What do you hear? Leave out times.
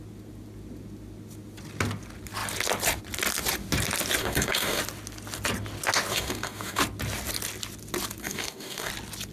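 Hands squeezing, folding and stretching glossy slime mixed with clay and floam, making a dense run of short sticky clicks and crunches.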